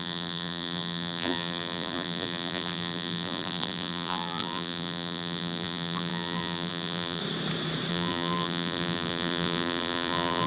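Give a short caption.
Steady, high-pitched chorus of insects buzzing without a break.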